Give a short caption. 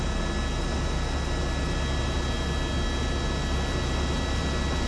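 Helicopter in flight: a steady, loud, deep drone with a constant high whine over it, unchanging throughout.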